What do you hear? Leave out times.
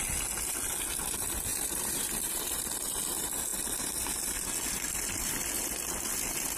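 Water gushing from a hose fed by a solar-powered dishwasher pump and splashing onto soil and plants.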